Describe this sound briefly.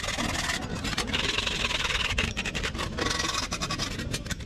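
A hand file rasping along the cut edge of a thin metal sheet, smoothing it in a run of quick strokes with a few short pauses.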